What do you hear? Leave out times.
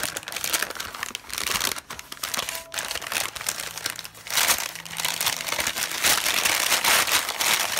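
Brown kraft wrapping paper crinkling and crumpling loudly as a package is unwrapped by hand, with a few brief pauses.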